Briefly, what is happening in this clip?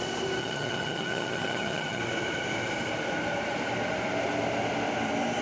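Commuter train pulling into an underground station platform: a steady, loud rumble of wheels on rail, with steady whining tones over it.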